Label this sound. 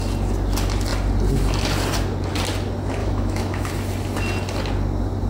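ultrasound machine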